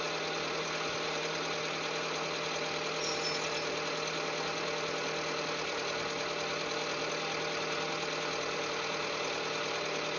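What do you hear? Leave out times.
Renault Clio III engine starting and settling straight into a steady idle, running through a newly replaced intermediate (middle) exhaust section.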